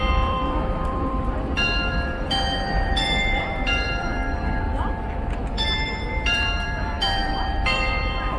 Porto, R. de S. Catarina - bells
bells at 16:00